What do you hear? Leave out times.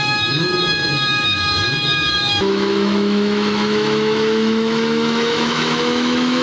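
Turbocharged engine of a heavily tuned VW Golf Mk2 at full throttle on a chassis dyno. Two power runs, each opening with wavering revs before the engine pulls.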